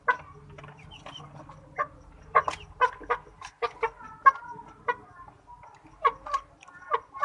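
Chicken clucking: a string of short, sharp clucks at irregular intervals, two or three a second at times.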